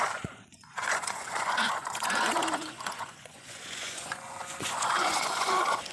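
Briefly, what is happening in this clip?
Plastic toy dump trucks pushed over gravelly soil, their wheels and loads crunching and scraping in several short bursts.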